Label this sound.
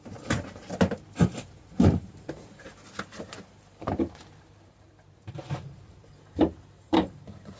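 handling noise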